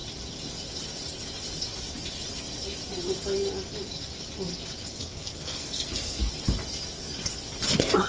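Food sizzling steadily in a frying pan, with a thud about six and a half seconds in and a brief clatter of handling knocks shortly after.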